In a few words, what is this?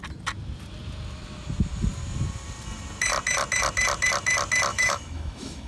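ESC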